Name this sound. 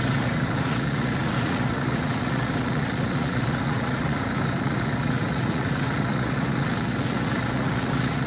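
air compressor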